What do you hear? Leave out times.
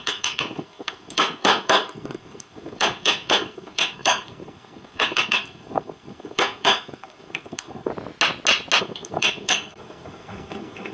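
Hammer striking a steel chisel to chop out a notch in a solid-wood log, with sharp ringing blows in quick groups.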